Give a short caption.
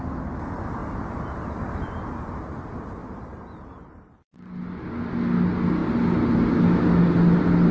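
Steady low outdoor background noise, like a distant rumble, with a few faint high chirps now and then.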